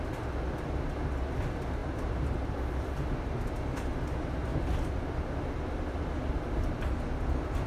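Double-decker bus running along the road, heard from the upper deck: a steady low engine and road rumble with occasional light rattles and ticks from the bodywork.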